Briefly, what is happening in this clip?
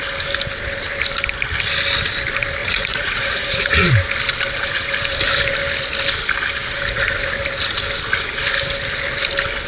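Fast floodwater rushing and churning around a kayak's hull, with irregular splashes of paddle strokes. It is heard close up from a boat-mounted camera, with some wind on the microphone.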